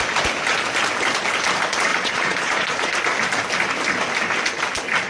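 Congregation applauding, a dense run of many hands clapping that thins out near the end.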